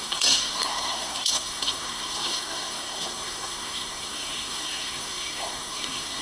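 Two sharp snaps of dry wood about a second apart, then faint rustling as dry, hollow dead sticks are laid by hand onto a small kindling fire that has just started to smoke.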